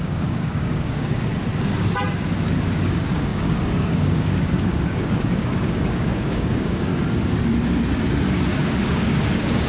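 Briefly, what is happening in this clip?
Loud, steady roar of heavy road traffic, a deep rumble that never lets up.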